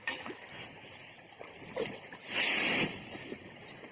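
Dry grain scooped with a metal plate and poured into a woven plastic sack: a pour of about half a second a little past the middle, with shorter rustles of the sack before it.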